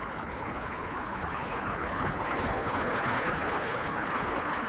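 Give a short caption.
Road traffic noise.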